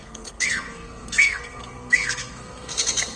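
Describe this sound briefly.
Birds calling.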